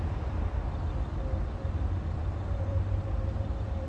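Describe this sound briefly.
Steady low rumble of road traffic.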